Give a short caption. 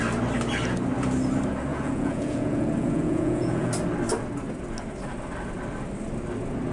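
A coach's diesel engine running, heard from inside the cabin as it drives.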